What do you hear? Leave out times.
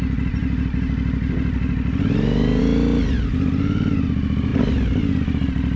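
Aprilia Dorsoduro 750's V-twin engine heard from the rider's seat while riding. Its note rises and falls with the throttle and gear changes.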